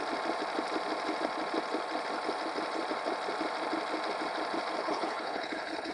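Honda 8 hp four-stroke outboard engine idling with a fast, even chatter of firing pulses. It runs at a raised idle, the idle screw having been turned clockwise after the pilot jet was cleaned.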